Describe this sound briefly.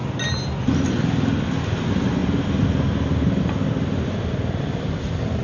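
A 186F air-cooled single-cylinder diesel being turned over while its injection pump's fuel delivery is tested.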